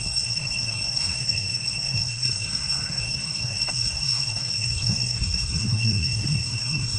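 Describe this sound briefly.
Cicadas droning in one steady, unbroken high-pitched tone, with a low rumble underneath.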